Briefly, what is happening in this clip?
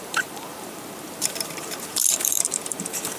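Small hand-handling noises of parts and tools: a few faint clicks.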